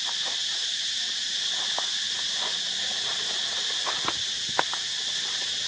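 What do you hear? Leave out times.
Steady, high-pitched drone of an insect chorus throughout, with scattered light clicks and rustles.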